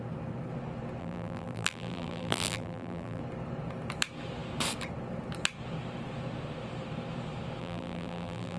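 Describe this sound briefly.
Handheld torch lighter clicking several times.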